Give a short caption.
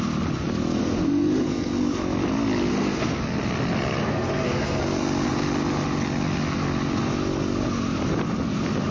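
Dirt bike engine running under load, revving up and falling back again and again as the rider works the throttle along a sandy trail, heard close up from the bike being ridden.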